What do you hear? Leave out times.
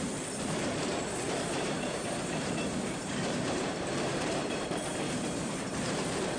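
TTC T-1 subway train passing close by, a steady loud rumble of steel wheels on the rails with clacking over the rail joints.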